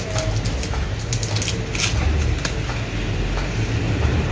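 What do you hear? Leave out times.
Small metal alternator parts clicking lightly as they are handled by hand.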